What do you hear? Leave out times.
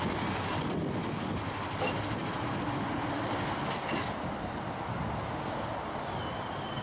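Caterpillar TH62 telehandler's diesel engine running steadily under load while its hydraulics lower the raised boom, a continuous loud mechanical rumble.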